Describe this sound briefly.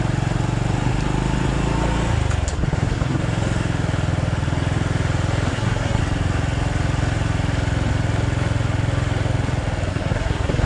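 A motor vehicle's engine running steadily in a low, even drone as it travels along the road.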